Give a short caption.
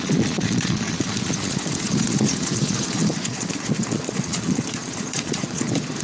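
Two shepherd dogs trotting in harness ahead of a Sacco dog cart on wet asphalt: a quick, irregular patter of paws and sharp claw clicks over the low steady noise of the cart rolling.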